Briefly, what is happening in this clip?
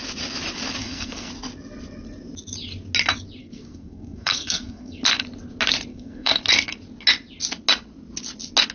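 Tiny clay bricks dropped one at a time into a small bowl, each landing with a sharp clink, about fifteen in all at an uneven pace. A short rustle of handling comes before the clinks begin.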